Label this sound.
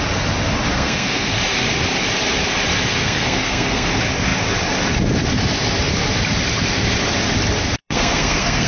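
water treatment equipment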